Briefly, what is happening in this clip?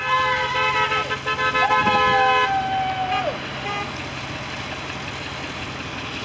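Several car horns honking in long, overlapping blasts from passing traffic.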